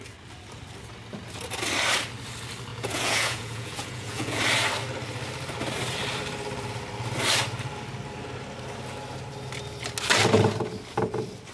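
Steel shovel scraping through wet concrete mix, a scrape about every second and a half, then louder scrapes near the end as the mix is shovelled into a steel precast wall-panel mould. A low steady hum sits underneath for most of the first part.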